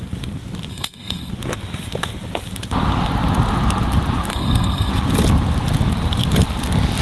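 Wood campfire crackling and popping as split logs burn, with a sharp crack about a second in; a steady low rush comes in about two and a half seconds in.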